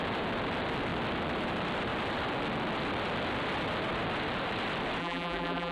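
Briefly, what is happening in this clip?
Electric brushless motor and propeller of an E-flite Funtana 300 foam model plane in flight, heard through a camera mounted on its fuselage: a loud, steady motor-and-propeller buzz mixed with rushing wind.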